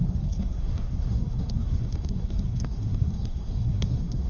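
Wood fire burning, with a steady low rumble and frequent sharp crackles and pops from the logs.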